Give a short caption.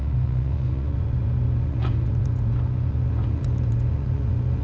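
Caterpillar 305 mini excavator's diesel engine running steadily under the operator, its note dipping and rising slightly now and then as the arm works the rake.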